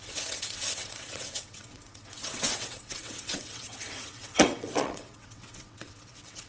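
Oyster knife scraping and prying at a small oyster's shell, with crinkling rustles of the plastic bag liner and a sharp click about four seconds in, the loudest sound. A faint low hum runs underneath.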